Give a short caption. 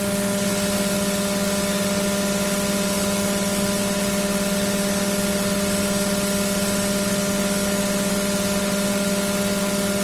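Steady electrical hum with several fixed tones over an even hiss, the constant background noise of a nest-box webcam's audio feed.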